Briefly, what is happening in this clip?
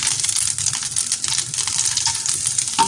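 Butter sizzling as it melts in a hot frying pan: a faint, steady crackling hiss.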